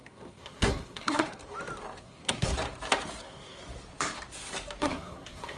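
A string of sharp plastic clicks and knocks, about seven spread over six seconds, from hands handling the opened Polaroid PlaySmart 3D printer's plastic shell.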